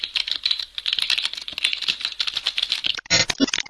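Typing on a computer keyboard: a quick, irregular run of key clicks, with a denser clatter near the end.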